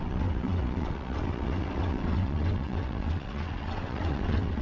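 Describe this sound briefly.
Fishing boat's engine running steadily with a deep, even hum.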